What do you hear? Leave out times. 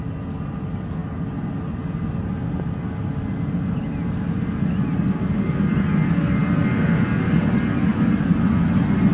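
Twin-engine Airbus airliner's jet engines at takeoff power during its takeoff roll on a wet runway. The sound grows steadily louder as the jet approaches, with a steady whine over the rumble.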